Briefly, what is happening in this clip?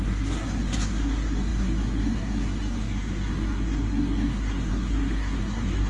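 Kubota B2601 compact tractor's three-cylinder diesel engine running steadily as the tractor drives about with its grapple, with a few light knocks.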